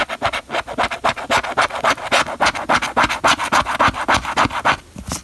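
A plastic scratcher tool scraping the coating off a scratch-off lottery ticket in rapid, even back-and-forth strokes, uncovering the hidden numbers. The strokes stop about four and a half seconds in, followed by a couple of single scrapes.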